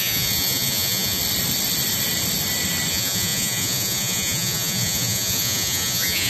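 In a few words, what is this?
insects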